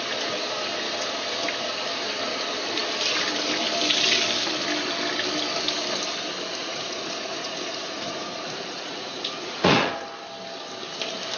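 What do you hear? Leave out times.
Kitchen tap running water steadily into a stainless steel sink.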